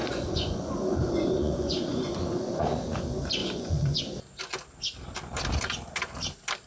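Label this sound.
sparrow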